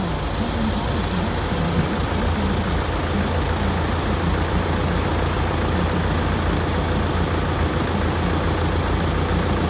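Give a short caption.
Small van's engine idling steadily close by, a low even hum.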